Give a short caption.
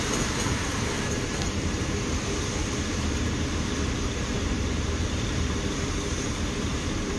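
Heavy truck's diesel engine running along with road noise, heard from inside the cab: a steady low rumble.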